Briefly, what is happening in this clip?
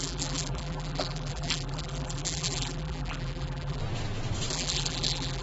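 A watercolour brush stroking across watercolour paper: soft, scratchy brushing in quick runs of strokes.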